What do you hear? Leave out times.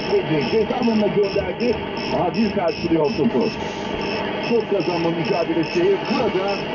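A shortwave broadcast voice received on a home-built single-tube 6J1 SDR receiver, played through the computer's sound output: narrow-band, muffled speech over steady hiss.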